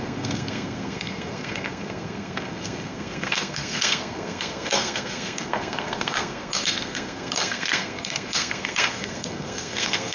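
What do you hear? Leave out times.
A sheet of origami paper being folded and creased by hand.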